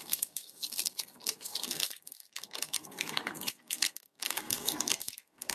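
Pokémon trading cards and their foil pack wrappers being handled: a quick run of small clicks and crinkles with short pauses near two and a half and four and a half seconds in.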